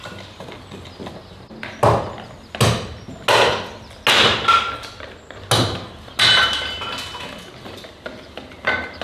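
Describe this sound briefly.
A run of irregular sharp knocks and taps, some with a brief ring: kitchen utensils striking a bowl and sieve.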